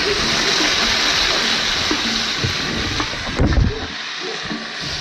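Stew sizzling and bubbling in a disco, a plow-disc pan, over a wood fire: a steady hiss, with one loud knock about three and a half seconds in.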